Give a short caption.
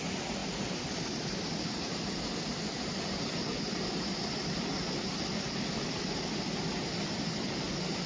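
Mountain stream rushing over rocks in a shallow cascade: a steady, loud rush of water.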